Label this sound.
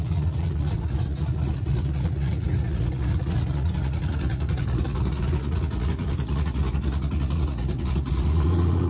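truck engine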